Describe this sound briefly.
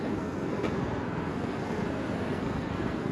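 BMW R 1150 RS boxer-twin engine running under way, under heavy wind rush on the microphone.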